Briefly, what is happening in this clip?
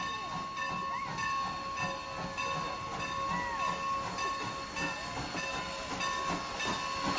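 Norfolk & Western 475, a 4-8-0 steam locomotive, pulling into a station with a steady hiss of steam.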